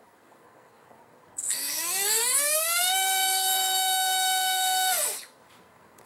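Small brushless drone motor (BrotherHobby T1 1407-2800KV) turning a two-blade GF 5030 propeller on a 3S pack. It spins up from a stop about one and a half seconds in as a whine rising in pitch, holds a steady high whine at full throttle (about 22,800 RPM) for about two seconds, then winds down quickly to a stop.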